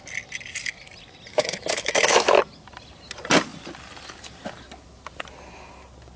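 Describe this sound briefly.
Small toy trains being handled and set into the compartments of a hard plastic carry case: a string of light clicks and rattles.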